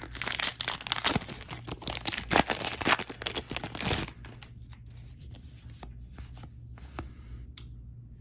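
A Magic: The Gathering draft booster pack's foil wrapper torn open and crinkled for about four seconds. After that, light scattered clicks and rustles as the stack of cards is handled and slid through the hand.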